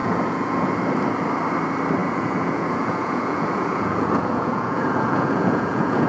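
Honda Africa Twin motorcycle riding at a steady pace: engine running evenly under wind and road noise.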